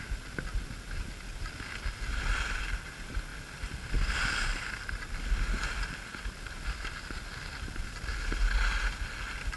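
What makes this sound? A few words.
skis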